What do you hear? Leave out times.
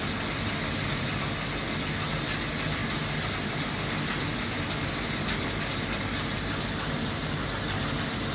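A CNC machining centre rough boring a bore with an old URMA roughing head taking about 3 mm per side, under flood coolant. A steady hiss and splash of coolant spray over the low, even hum of the spindle and cut.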